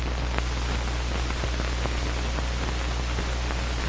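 Steady low hum and hiss with faint scattered clicks: the background noise of an old film soundtrack.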